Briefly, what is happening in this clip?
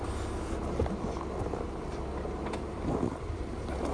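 A vehicle driving slowly on a rough dirt trail, heard from inside: a steady low rumble with scattered light knocks and rattles.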